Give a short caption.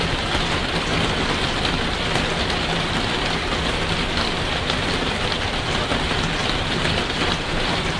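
Steady rain: an even hiss with faint, scattered drop ticks, unchanging throughout.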